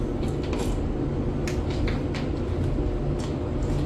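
A run of small plastic clicks and handling knocks as hands work the tonearm and parts of a suitcase-style vinyl record player, over a steady low hum.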